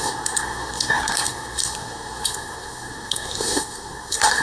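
Close-up eating sounds: chewing pork rib nilaga and rice, with light clicks of metal spoons against plates and one sharp click near the end.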